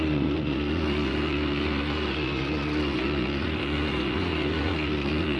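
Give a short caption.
Motorcycle engine running at a steady pitch while the bike is ridden across sandy ground, heard from on the bike.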